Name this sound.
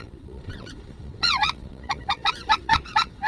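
snow goose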